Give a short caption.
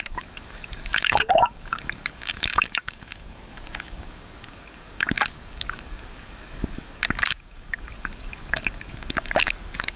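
Small sea waves sloshing and slapping against a camera held at the waterline, with sharp, irregular splashes.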